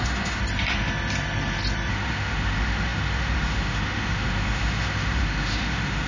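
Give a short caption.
Metal clinks from steel kitchenware.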